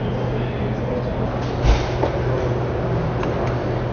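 Steady low hum of room tone, with a soft thump about two seconds in and a couple of faint ticks near the end.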